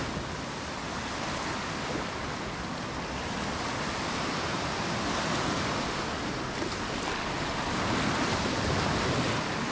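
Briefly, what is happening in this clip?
Sea surf washing onto the shore.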